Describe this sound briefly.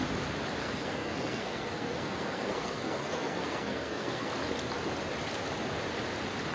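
Steady wash of water noise from someone wading through shallow floodwater, feet stirring and splashing the water.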